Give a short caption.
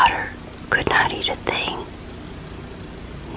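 A woman whispering close to the microphone in short phrases with pauses between them, with small wet mouth clicks here and there.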